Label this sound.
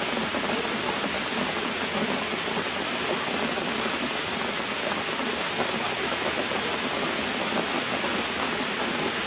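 rain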